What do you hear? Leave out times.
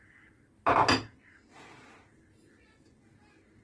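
Kitchen utensils and dishes clinking and clattering, in three short bursts.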